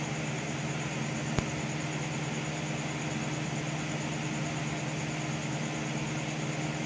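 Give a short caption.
Desktop computer's cooling fans and drive running with a steady hum and hiss.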